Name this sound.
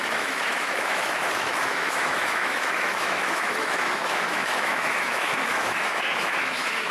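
applause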